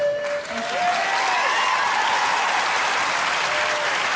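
Studio audience applauding, with cheering voices rising and falling over the clapping.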